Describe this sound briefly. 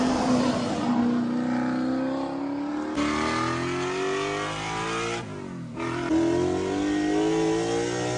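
Holden VK Commodore's 355 stroker V8 with side-exit exhaust accelerating hard, its note climbing steadily through each gear and dropping back at the shifts, several times over.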